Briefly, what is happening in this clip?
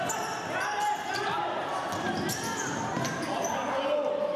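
Futsal match sounds echoing in a large sports hall: a ball being kicked and bouncing on the wooden court in short sharp strikes, over a steady mix of voices calling out.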